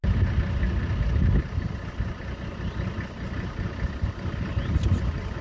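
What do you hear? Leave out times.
Crowned lapwing giving a quick series of about eight sharp, repeated calls.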